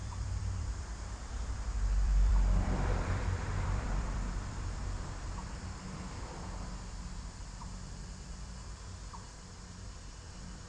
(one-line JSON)
{"title": "本開庄福德祠, Guanxi Township - Birds and Cicada", "date": "2017-08-14 17:00:00", "description": "Small temple, The sound of birds, Cicada, Traffic sound, under the tree, Binaural recordings, Sony PCM D100+ Soundman OKM II", "latitude": "24.77", "longitude": "121.20", "altitude": "172", "timezone": "Asia/Taipei"}